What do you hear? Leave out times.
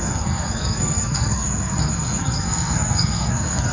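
Chorus of insects trilling steadily and high-pitched, without a break, over a low rumble.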